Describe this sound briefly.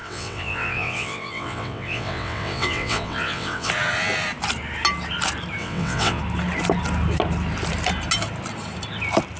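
Birds chirping and calling in the background.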